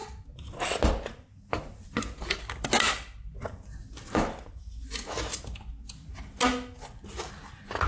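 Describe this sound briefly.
Irregular light clicks and knocks of a circuit board and front panel fitted with toggle switches being handled, lifted and set down on a cutting mat while an elastic band is stretched around it.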